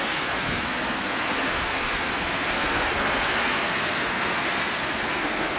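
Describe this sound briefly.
Drift ice floes on a river grinding and rubbing against one another as they float downstream, a steady hissing rustle.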